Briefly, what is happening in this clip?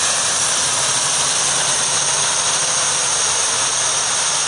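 Tractor engine under load driving a tractor-mounted sugarcane harvester attachment as it cuts cane.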